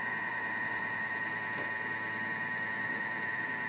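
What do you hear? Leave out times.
Vorwerk Thermomix motor running steadily at speed 4, its blade mixing flour, fat and liquids into a crumbly dough, with a steady high whine.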